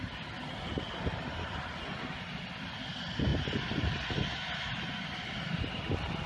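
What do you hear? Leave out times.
Airbus A319's jet engines running at low power with a steady whine and hiss as it taxis.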